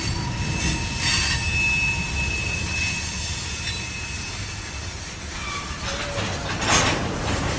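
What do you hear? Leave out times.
Empty grain covered-hopper cars of a freight train rolling past, their wheels squealing on the rail with several high, steady tones over the rumble of the trucks.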